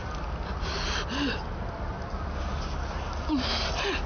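A woman's shaky, gasping breaths, in two pairs, each breath with a short voiced catch like a stifled sob. The sharpest gasp comes a little past the middle.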